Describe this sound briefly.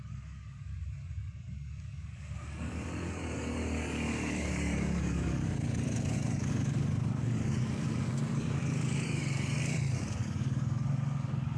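Motor vehicle running on a road with a steady low engine hum.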